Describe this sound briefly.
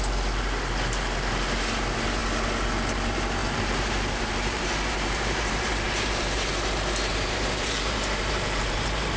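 Force Traveller ambulance on the move: steady engine and road noise heard from inside the cab.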